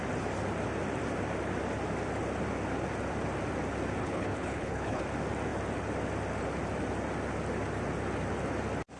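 Steady rush of a river flowing over stones, cutting out for a moment about eight and a half seconds in.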